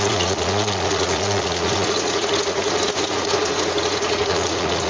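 Steady, unchanging hiss with a constant low hum underneath, like a running kitchen appliance.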